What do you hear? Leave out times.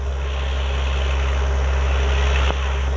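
Truck-mounted borewell drilling rig running, its heavy diesel engine making a steady, deep hum with machinery noise over it.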